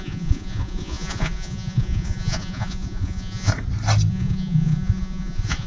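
A small knife slicing a tomato held in the hand, giving a few short, irregular snicks as the pieces are cut off into a clay mortar. About three and a half seconds in, a low steady hum comes up underneath.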